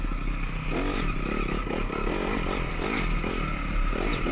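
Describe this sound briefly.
Honda CRF250R's four-stroke single-cylinder engine revving up and down again and again as the dirt bike is ridden over trail, with frequent clattering knocks from the bike over rough ground.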